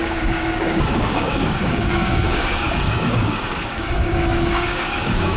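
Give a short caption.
Electric fishing reel's motor winding line in, a steady whine that slowly rises and falls in pitch as the load on the line changes, over a low rumble.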